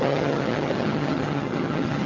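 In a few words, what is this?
sailboat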